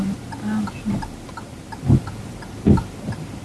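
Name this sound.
turn signal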